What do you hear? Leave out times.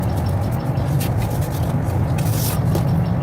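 Paper rustling and light taps from handling cut paper hearts and a folded paper card.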